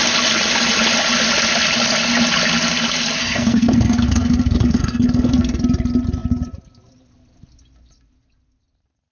This is the sound of an old tankless toilet, ca. 1945, with a flushometer mechanism being forced to cycle water for an extended period of time after flushing. Recorded with a Zoom H1N and it's internal microphones.